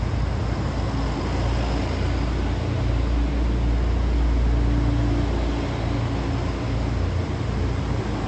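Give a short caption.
Kyoto Tango Railway KTR8000 diesel express railcar pulling slowly into the platform and passing close by.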